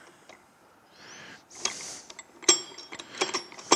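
Steel gears and bearing parts of a hybrid transaxle being fitted by hand. A soft scrape or rustle comes first, then several sharp metallic clicks in the second half as the overdrive gear is set onto its shaft in the case.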